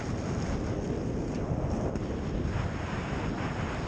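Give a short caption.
Wind buffeting a helmet-mounted action camera's microphone at skiing speed, mixed with the hiss of skis sliding and turning on packed snow.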